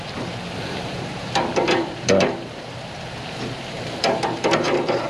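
Meat sizzling on a grill, with metal tongs clinking and scraping against the grate in short bursts, about one and a half seconds in and again during the last second and a half.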